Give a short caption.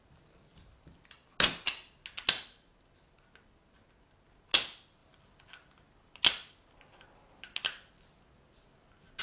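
Tegu magnetic hardwood blocks clicking together as they are snapped into place: sharp, separate clicks at irregular intervals.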